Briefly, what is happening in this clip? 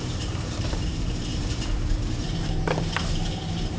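Electric potter's wheel humming steadily while a wire loop trimming tool shaves leather-hard clay from the foot of an upturned pot, a soft continuous scraping.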